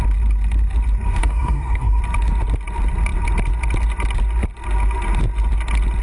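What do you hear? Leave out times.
Wind buffeting the microphone of an action camera carried on a fast mountain-bike descent of a dirt trail: a loud, steady, deep rumble with brief dips.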